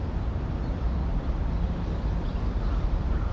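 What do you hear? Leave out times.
Steady outdoor city street ambience with birds calling.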